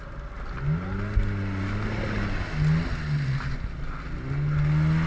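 Suzuki Samurai engine revving up and falling back several times as the 4x4 churns through a mud hole, tyres spinning and throwing mud, with one sharp thump about a second in.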